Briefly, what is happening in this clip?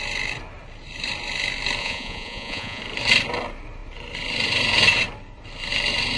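A bowl gouge cutting green wood on a spinning Jet Mini lathe: a hissing scrape as shavings peel off. It comes in several passes with short breaks between them.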